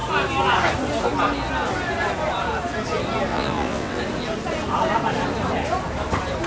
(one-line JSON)
{"title": "Ln., Minxiang St., Zhonghe Dist., New Taipei City - In the Evening market", "date": "2012-01-21 18:05:00", "description": "In the Evening market\nZoom H4n", "latitude": "24.99", "longitude": "121.52", "altitude": "9", "timezone": "Asia/Taipei"}